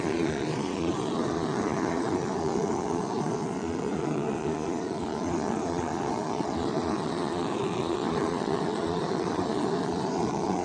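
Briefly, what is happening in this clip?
Hand-held propane torch burning with a steady rushing flame noise.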